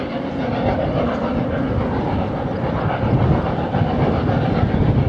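Snowdon Mountain Railway rack steam locomotive No. 2 'Enid', an 0-4-2 tank engine, working uphill while pushing its coach: a steady low rumble that grows a little stronger about halfway through.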